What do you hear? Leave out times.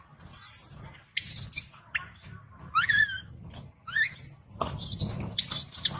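Baby long-tailed macaque screaming: repeated high-pitched squeals and shrill calls, many sliding sharply in pitch, coming in clusters with short pauses between.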